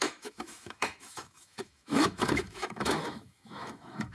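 Red plastic tool case handled in a tool chest drawer: the lid shuts with two sharp clicks, then it scrapes and rubs against the drawer. A heavier knock near the end as the drawer is moved.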